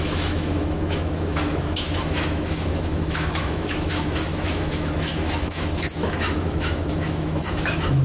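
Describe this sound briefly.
Close-up eating sounds: scattered short wet smacks and clicks of chewing, with a few sharper clicks now and then, over a steady low hum.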